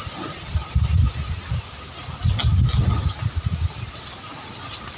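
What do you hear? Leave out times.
A steady high-pitched insect chorus runs throughout. Irregular low, muffled rumbles come and go through it.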